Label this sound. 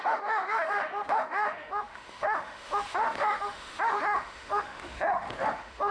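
dog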